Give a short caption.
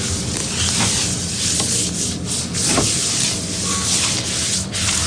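A rag rubbed across saltillo terracotta floor tiles in repeated strokes, wiping off the first coat of whitewash stain.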